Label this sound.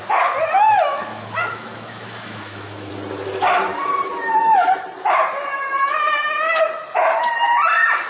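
dog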